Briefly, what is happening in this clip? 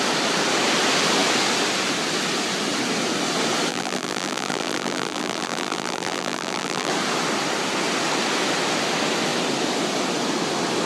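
Ocean surf breaking and washing up a sandy beach: a steady rushing noise that swells and eases.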